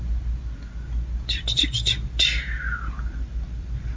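A woman whispering "toot toot toot toot" softly under her breath: a quick run of short syllables about one and a half seconds in, then a sound that falls in pitch.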